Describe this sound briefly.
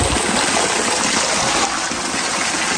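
Small waterfall splashing steadily onto rock, a thin stream of falling water.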